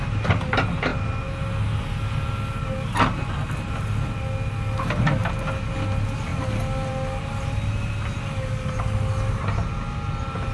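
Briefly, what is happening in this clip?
A JCB 3DX backhoe loader's diesel engine running under load with a steady hydraulic whine as the backhoe arm digs.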